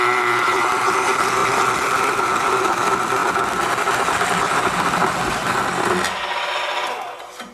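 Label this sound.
milling machine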